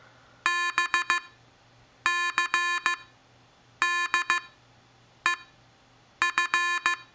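Morse code beeped as a tone through a ham-radio speaker driven by an Arduino: the letters B, C, D, E and F, sent as groups of short and long beeps with a pause between letters. The E, about five and a half seconds in, is a single short beep.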